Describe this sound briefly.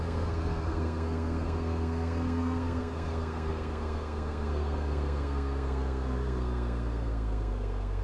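BMW R 1250 GS boxer-twin engine under a rider's throttle.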